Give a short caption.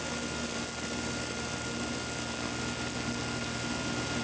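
TIG welding arc burning on heavy-wall aluminium tube.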